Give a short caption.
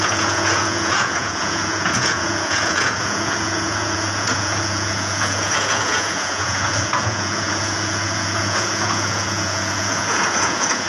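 Komatsu PC200 excavator's diesel engine running steadily at working revs, with scattered clicks and knocks as the machine swings and moves over the dirt.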